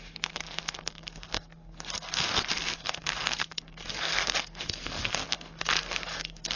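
Paper wrapper of a shawarma crinkling and rustling in bursts as it is handled and peeled back from the wrap, loudest in the second half.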